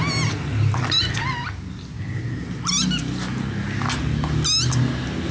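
Young kittens mewing: a string of short, high-pitched mews, about six, some overlapping.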